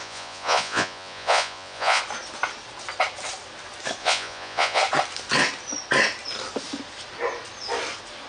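Two golden H'mong bobtail dogs being played with and petted, making a string of short, irregular yips and whimpers.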